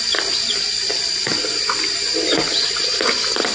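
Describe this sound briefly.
Cats eating from a shared bowl: faint, irregular chewing clicks.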